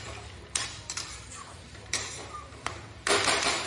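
Spoon stirring a watery curry in a metal kadhai: several light knocks and scrapes against the pan, then a longer, louder scraping swish near the end.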